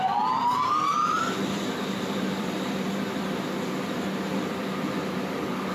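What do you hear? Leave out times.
Weiler industrial grinder's electric motor and V-belt drive starting up: a click.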